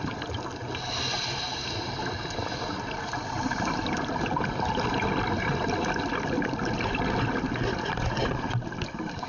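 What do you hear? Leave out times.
Underwater sound recorded through a GoPro's waterproof housing: a steady muffled rumble and gurgle of water moving past the camera.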